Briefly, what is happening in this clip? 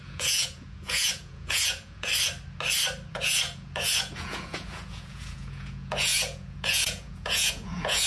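Hand rasping of a wooden axe handle.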